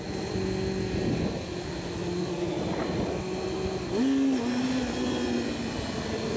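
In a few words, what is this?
motorcycle engine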